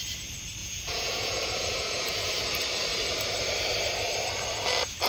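Radio static hiss from a spirit box, a radio sweeping through stations, switching on abruptly about half a second in and running steadily, with a few short louder bursts near the end.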